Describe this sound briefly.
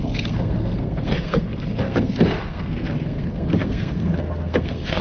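Small waves slapping against a kayak hull at irregular moments, over a steady wind rumble on the microphone.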